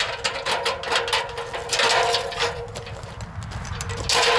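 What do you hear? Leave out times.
Aluminium extension ladder being moved and set against a wooden scaffold.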